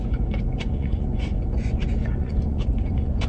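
Eating a burger close to the microphone: soft, irregular clicks and crackles of chewing and handling the food, over a steady low hum.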